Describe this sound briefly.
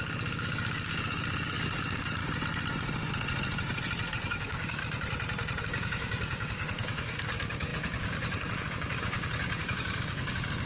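Engine of a two-wheel hand tractor running steadily under load as it ploughs the field.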